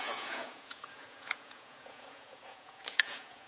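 Camera handling noise: a brief rustle, then a few faint, sharp clicks, the loudest near the end, as the camera struggles to zoom in close.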